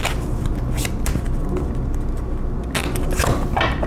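A deck of tarot cards being shuffled and handled by hand: scattered crisp flicks and snaps of card stock, with a closer run of snaps about three seconds in.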